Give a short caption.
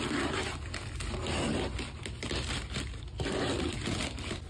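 Plastic packaging crinkling and tearing, with cardboard box handling, as a laptop stand is unwrapped by hand.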